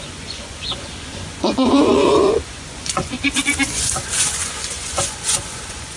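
A goat doe in labour bleats once, about one and a half seconds in, for about a second. A short, low grunting sound and scattered clicks and rustling follow.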